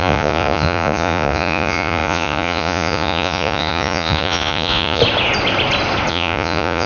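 Steady hiss from a standing narrow-gauge steam locomotive. Small birds chirp over it again and again, with a brief trill about two thirds through. A few light knocks come at odd moments.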